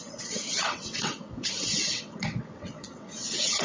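Tarot cards being handled and dealt onto a cloth: several soft swishes of card sliding against card, with a few light taps, the loudest just before a card is set down near the end.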